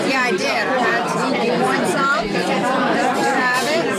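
Many voices talking at once in a busy restaurant dining room: indistinct, overlapping chatter.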